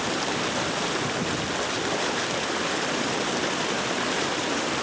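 Many spawning carp thrashing together in shallow water, a continuous, steady splashing and churning.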